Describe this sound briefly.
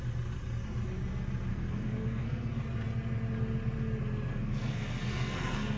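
JCB telehandler diesel engine running, heard from inside its cab, its revs rising and dropping several times as the loader's boom is worked.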